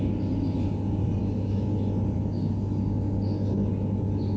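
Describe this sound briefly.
A steady low drone of several held tones, unchanging throughout, with faint short high chirps coming and going above it.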